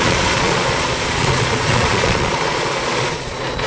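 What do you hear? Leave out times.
Greenworks Pro 80V cordless electric snow shovel running and throwing snow, a steady electric motor and paddle noise.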